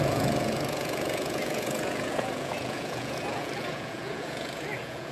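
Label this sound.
go-kart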